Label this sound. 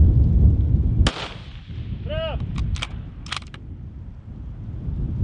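rifle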